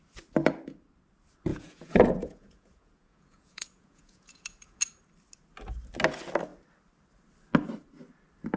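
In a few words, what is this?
scraping tool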